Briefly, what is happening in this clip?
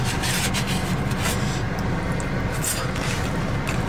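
Steady low hum inside a parked car, with chewing and the occasional click and scrape of chopsticks on a foam takeout box.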